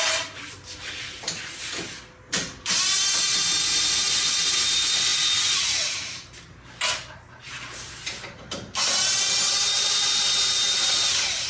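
Handheld power driver spinning out the 10 mm grille bolts in two runs of about three seconds each, its motor whine rising as it spins up and winding down as it stops. A sharp click just after the start is the loudest sound, with a few lighter clicks between the runs.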